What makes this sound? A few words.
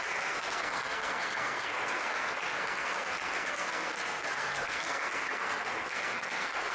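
audience applause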